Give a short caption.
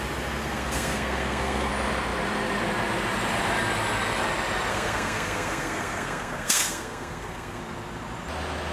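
Heavy military trucks' diesel engines running as the trucks drive past, the engine and tyre noise building and fading.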